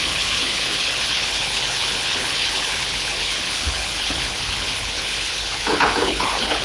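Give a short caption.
Steady sizzling hiss of cooking on a lit gas stove, with a pot of rice boiling.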